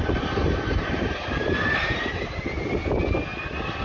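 Airbus A320-214's CFM56 jet engines whining, the pitch rising steadily as the engines spool up, over a gusty low rumble of wind on the microphone.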